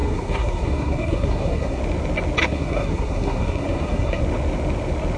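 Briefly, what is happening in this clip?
Steady low hum of a car engine idling, heard inside the car's cabin, with a few light clicks and ticks from fingers picking at a fried chicken wing.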